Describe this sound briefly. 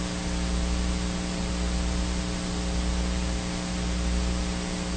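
Steady low electrical hum, mains hum with several tones stacked above it, over a faint hiss; no voices are heard.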